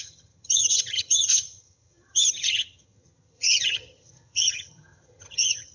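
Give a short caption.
Budgerigars chirping.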